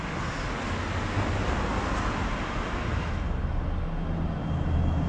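Road traffic: a motor vehicle's low engine rumble with tyre noise, growing louder in the last couple of seconds. A thin steady high whine joins in about three and a half seconds in.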